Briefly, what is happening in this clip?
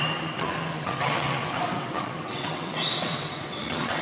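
Badminton doubles play in a large indoor hall: sharp racket hits on the shuttlecock and footfalls on the wooden court, repeated through the rally, with players' voices in the background.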